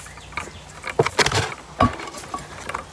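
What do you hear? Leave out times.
Tools being hoisted up on a rope.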